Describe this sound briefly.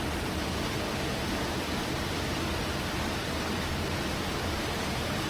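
Whitewater rapids of a mountain river rushing steadily through a channel of smooth rock, an even, unbroken wash of water noise.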